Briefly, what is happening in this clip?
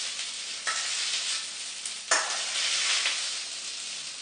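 Fried rice sizzling in a hot wok as it is tipped and pushed out onto a plate, with a few louder surges of rice sliding in the pan.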